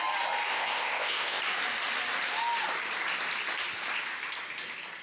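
Audience applauding in a theatre, fading away near the end.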